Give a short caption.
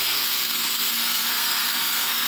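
Angle grinder running with an abrasive cutting disc, grinding through the aluminium casing of a motorcycle regulator-rectifier unit.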